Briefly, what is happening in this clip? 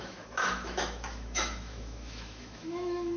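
Kitchen utensil clatter.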